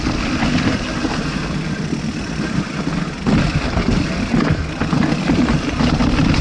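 Mountain bike rolling over rough trail, recorded on the bike's action camera: a steady rumble of tyres and wind on the microphone, with frequent sharp knocks and rattles from the bike, busiest about halfway through and again near the end.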